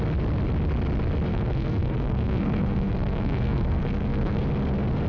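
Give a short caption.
Syma X5C quadcopter's four small brushed motors and propellers running in flight, picked up by its own onboard camera: a loud, constant buzzing hum with a few steady pitches.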